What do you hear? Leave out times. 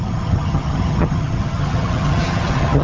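Steady heavy wind rumbling over the microphone of a camera moving at cycling speed on a road bike.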